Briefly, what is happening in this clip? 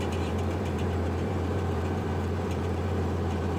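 International Harvester 1066 tractor's six-cylinder diesel engine running steadily while mowing, with a deep even drone and no change in pitch.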